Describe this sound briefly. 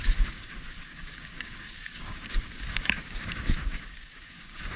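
Mountain bike ridden along a dirt singletrack: continuous tyre and trail noise with frequent rattles, clicks and knocks from the bike over bumps, and low gusts of wind on the microphone.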